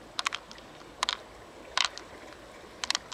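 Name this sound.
shells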